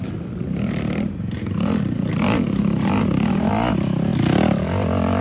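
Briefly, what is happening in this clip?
ATV (quad) engines revving up and down hard, the pitch rising and falling again and again as riders work them over a log obstacle, mixed with clattering knocks.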